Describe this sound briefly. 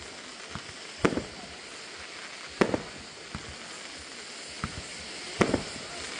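Aerial fireworks display.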